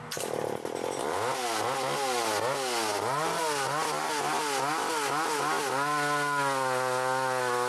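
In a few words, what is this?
chainsaw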